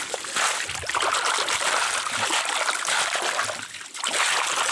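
Shallow muddy ditch water splashing, sloshing and trickling in irregular bursts as hands grope through it for fish.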